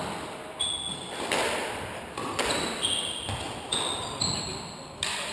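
Squash rally: the rubber ball smacking off rackets and the court walls about once a second, with short high squeaks from the players' shoes on the wooden floor between hits.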